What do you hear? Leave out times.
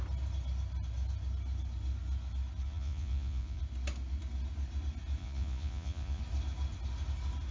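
Fox-body Mustang's 5.0 L (302) small-block Ford V8 idling steadily as a low, even rumble.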